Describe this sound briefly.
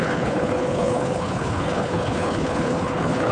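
Diesel engine of a Cat 938M wheel loader working as it raises a loaded bucket to fill a feed mixer wagon. A steady whine runs through the engine noise.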